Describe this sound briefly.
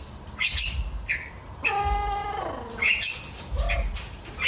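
Hawk-headed parrots calling: a run of short squawks and chirps.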